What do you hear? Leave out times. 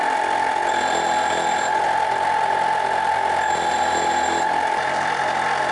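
Homemade CNC surface grinder making a grinding pass: the wheel spindle runs with a steady whine while the wheel skims a metal block.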